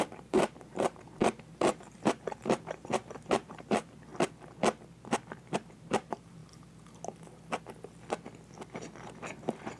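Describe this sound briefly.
Crisp pickled daikon (tō-shibori daikon) being bitten and chewed close to the microphone.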